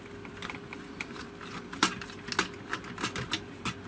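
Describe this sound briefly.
Irregular clicks, taps and light rattles of hard plastic parts and a hand tool being handled as a Daewoo SDA1247's water-heating assembly is pulled apart, over a faint steady hum.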